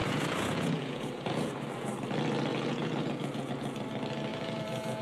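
Vespa scooter's two-stroke engine running, louder for the first second, with a brief loud burst about one and a half seconds in. From about four seconds a steady high tone joins it.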